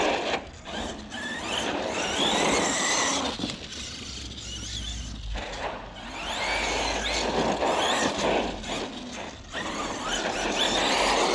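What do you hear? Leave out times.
Arrma Kraton EXB RC truck driving in bursts on 4S, its Castle 1717 brushless motor and drivetrain whining up and down in pitch with the throttle.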